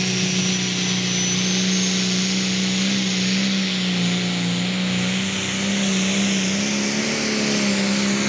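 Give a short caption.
John Deere pulling tractor's turbocharged diesel engine running at full throttle under load, with a high turbo whine above the engine note.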